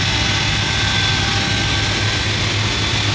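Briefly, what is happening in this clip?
Steady, loud drone of a cargo ship's engine room with its diesel engines running.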